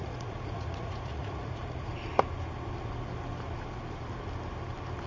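Steady low machine hum with one sharp click about two seconds in.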